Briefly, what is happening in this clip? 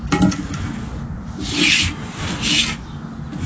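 Wet mortar slurry being scraped out of the joint at the edge of a bluestone flagstone.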